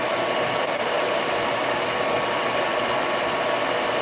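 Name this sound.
hair dryer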